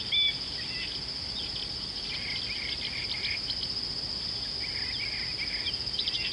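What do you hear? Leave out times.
Insects keep up a steady high-pitched drone.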